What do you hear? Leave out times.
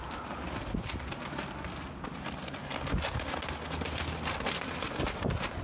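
Footsteps crunching on gravel at a walking pace, over a low steady rumble.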